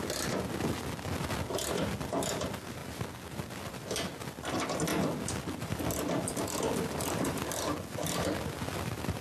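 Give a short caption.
Ratchet wrench on an extension clicking in short, irregular runs as a snow blower's skid shoe bolt is tightened.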